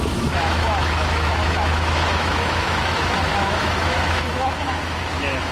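Outdoor ambience from flood footage: a steady low hum under an even wash of noise, with faint distant voices.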